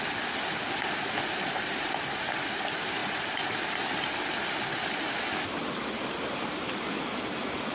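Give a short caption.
A rushing stream running steadily, with scattered sharp knocks of a stone pestle pounding chilies and tomato in a stone mortar.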